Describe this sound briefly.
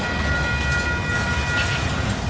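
Double-stack intermodal container train rolling past on well cars: a steady low rumble of steel wheels on rail.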